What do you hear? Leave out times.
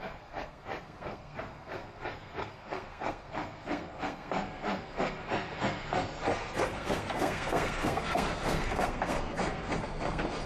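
Southern Railway 2-8-0 steam locomotive No. 401 under steam.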